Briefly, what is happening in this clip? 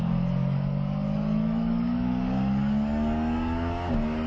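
Aprilia Tuono V4 1100 Factory's V4 engine heard from on board while riding.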